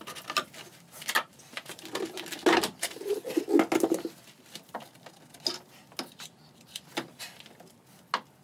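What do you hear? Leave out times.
Scattered clicks, knocks and rattles of plastic and rubber engine parts being handled: the air filter box and intake ducting being unclipped and lifted out of a Mazda RX-8's engine bay.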